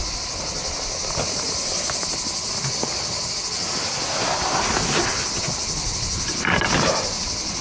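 A steady high chorus of insects, with a brief loud thump about six and a half seconds in as a heavy backpack is set down on the ground.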